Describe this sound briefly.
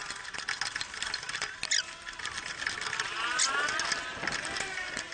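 Homemade motorcycle-sprocket jack being cranked with its lever under load: a rapid run of metallic clicks from the ratchet on the sprocket teeth, with squeaks and squeals of metal that rise and fall in pitch.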